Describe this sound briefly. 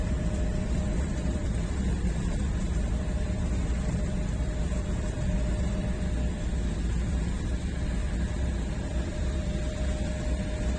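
Airliner cabin noise during landing.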